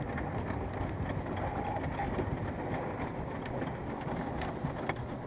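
Roller coaster train being pulled up the lift hill by its chain: a steady mechanical rattle with scattered clicks.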